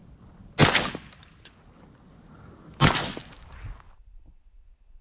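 Two 28-gauge shotgun shots, about two seconds apart, each a sharp crack with a short trailing tail.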